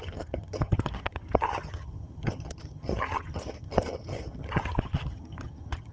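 Irregular clicks and knocks with short crunching rustles from a jigging rod and a Shimano Ocea Jigger reel being handled and cranked against a hooked fish.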